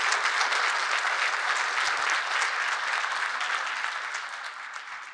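A large audience applauding steadily, the sound fading out over the last two seconds.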